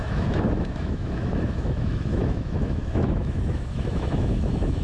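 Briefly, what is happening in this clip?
Wind buffeting the microphone of a camera on a moving bicycle: a steady, low, blustery rumble.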